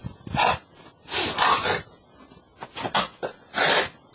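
A man making gunfire noises with his mouth: a string of short, breathy puffs and bursts, spaced irregularly.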